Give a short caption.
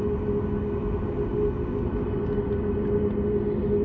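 Jet airliner's engines and cabin noise heard from inside the cabin while the plane taxis: a steady drone with a constant hum, no change in power.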